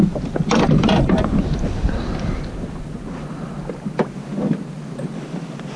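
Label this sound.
handling noise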